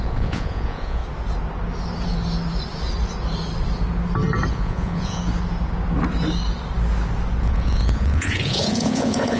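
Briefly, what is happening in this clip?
Aluminium two-stroke engine crankcase halves and a finned cylinder being handled and set down on a workbench.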